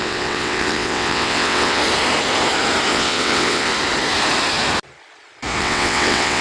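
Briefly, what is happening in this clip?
Steady road noise of a vehicle driving on a wet road: tyres hissing on water and wind rushing past, with a faint engine hum.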